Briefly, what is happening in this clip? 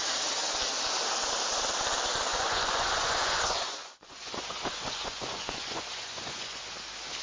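Steady rush of wind and water noise aboard an Atlantic 85 rigid inflatable lifeboat running at speed, with spray and wind buffeting the onboard camera.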